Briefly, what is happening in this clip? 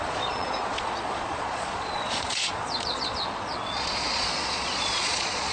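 Small birds chirping in short, quick high series over a steady outdoor hiss.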